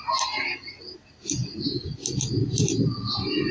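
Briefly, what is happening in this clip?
Computer mouse clicking: a string of short, sharp clicks as the text-height spinner arrows are stepped down.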